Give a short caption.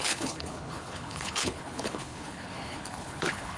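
Steel crucible tongs being put down and handled on a metal rack.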